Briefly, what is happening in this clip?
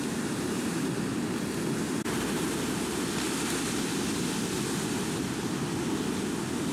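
Ocean surf breaking and washing onto the beach: a steady, even rush, heaviest in the low end, with some wind on the microphone.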